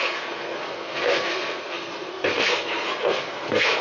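Hands kneading butter, flour, sugar and cocoa into crumble dough in a plastic mixing bowl: a soft, steady rustling and squishing, with a few louder scrapes and knocks against the bowl.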